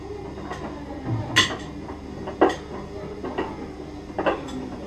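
Bowls and utensils clinking and knocking as they are handled, in a series of separate sharp clinks roughly once a second. The sharpest come about one and a half and two and a half seconds in.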